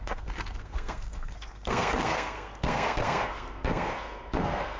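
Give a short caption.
Semi-automatic pistol fired in a string of shots at irregular spacing.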